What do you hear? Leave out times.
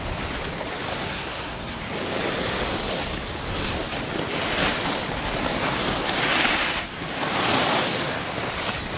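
Wind buffeting the camera's microphone.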